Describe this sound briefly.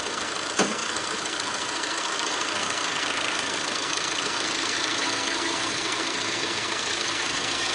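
A 2015 Volkswagen Crafter's 100 kW 2.0 TDI four-cylinder diesel idling steadily, heard with the bonnet open. It has about 200,000 km on it, and a Volkswagen service check found no engine problems.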